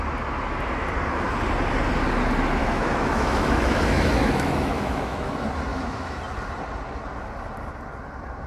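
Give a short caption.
A vehicle passing by.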